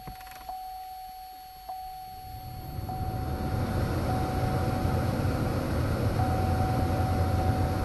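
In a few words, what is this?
blower fan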